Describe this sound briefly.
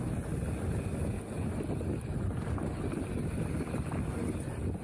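Wind buffeting an action camera's microphone while a mountain bike descends a dirt and gravel trail, with steady tyre noise and constant small rattles from the bike over the bumps.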